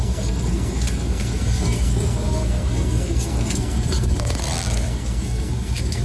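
Running sound of a Nankai 50000 series 'Rapi:t' electric train: a steady low rumble from wheels and motors, with scattered clicks from the track and a brief hiss about four seconds in.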